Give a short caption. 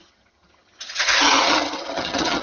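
Shelled corn kernels pouring out of a handheld grain moisture tester's test cell into a bucket.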